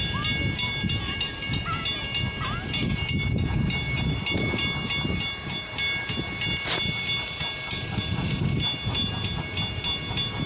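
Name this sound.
crossing bell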